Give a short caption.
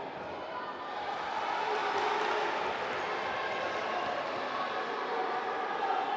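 A futsal ball being kicked and bouncing on a wooden sports-hall floor during play, the knocks ringing in the large hall. A steady din of spectators' and players' voices shouting and calling runs throughout.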